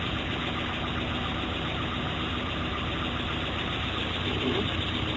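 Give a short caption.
1994 Mazda MX-5 Miata's 1.8-litre BP-ZE four-cylinder idling steadily, heard from inside the cabin.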